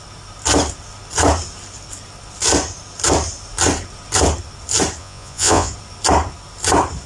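Large kitchen knife chopping fresh coriander finely on a wooden cutting board: about ten crisp knocks of the blade on the board, a little over one a second, with a short pause after the second stroke.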